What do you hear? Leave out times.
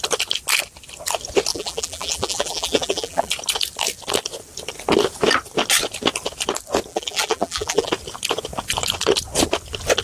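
A person crunching and chewing crisp Indian street snacks, spoonfuls of papdi chaat with sev and a samosa, in close, irregular crunchy bites.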